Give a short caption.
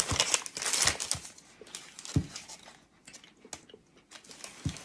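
Paper sandwich wrapper crinkling as it is opened.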